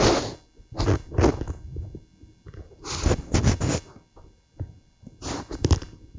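Close-up handling noise: four bursts of rustling and knocking as a mobility scooter's throttle assembly and its wiring are turned over in hand.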